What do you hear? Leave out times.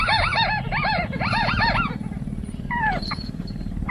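Bird calls.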